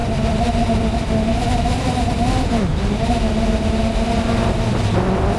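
Quadcopter drone's motors and propellers humming steadily, the pitch dipping briefly about two and a half seconds in and then coming back.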